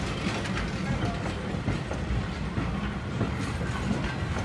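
Old passenger coaches of a historic train rolling past at close range: a steady rumble of wheels on rails with irregular clicks and clacks.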